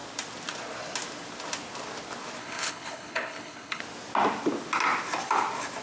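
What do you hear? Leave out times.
Scattered clicks, taps and scrapes of a screwdriver and pliers prying at a push-in plug in a car's engine bay.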